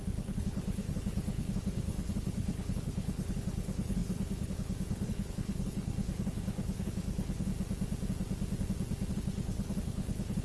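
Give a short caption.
Steady low buzz and hiss from a blank, unrecorded stretch of videotape playing back as static, with a thin high whine over it.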